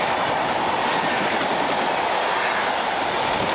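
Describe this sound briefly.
WAP-7 electric locomotive's horn: one long blast broken by two short gaps, growing louder as the train approaches.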